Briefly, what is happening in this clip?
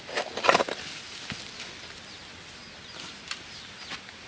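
Hand hoe chopping into and scraping through stony, gravelly soil.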